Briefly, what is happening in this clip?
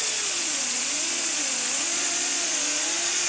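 Right-angle die grinder with a small cutting wheel whining as it cuts through thick plastic, its pitch sagging and wavering as the wheel bites into the material.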